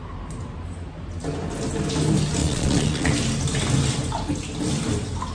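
Water running from a tap into a sink, growing louder about one and a half seconds in.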